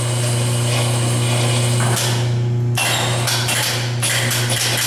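Air-powered vacuum lifter working on a granite slab: a steady hum, then a run of sharp knocks and short hisses from about two seconds in until just past five.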